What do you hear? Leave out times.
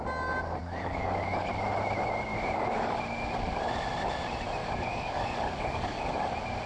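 Honda CBR600RR's inline-four engine pulling away with its note rising.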